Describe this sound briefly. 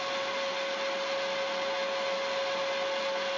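Van Norman milling machine running with an end mill in the spindle: a steady motor and drive hum with a constant whine over it.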